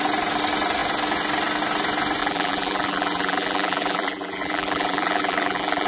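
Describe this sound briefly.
Scroll saw running, its reciprocating blade cutting 10 mm birch plywood with a steady rapid buzz over the motor's hum.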